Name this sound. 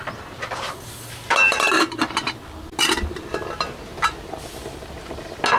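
ladle and pot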